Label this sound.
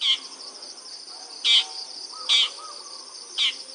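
birds and insects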